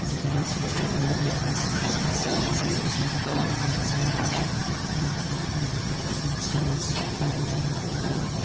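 Automatic case-making machine for lever arch files running: a steady mechanical hum and whirr with a few sharp clacks from its mechanisms.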